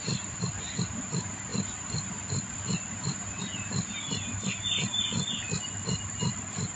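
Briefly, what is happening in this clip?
Newborn kittens suckling at their mother cat.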